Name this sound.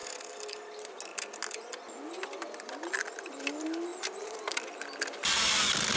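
screwdriver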